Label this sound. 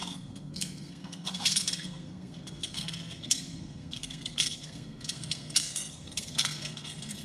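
carabiners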